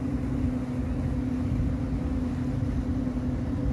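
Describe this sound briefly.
Car ferry's engine running with a steady low hum, over the constant rush of water churned up in its wake.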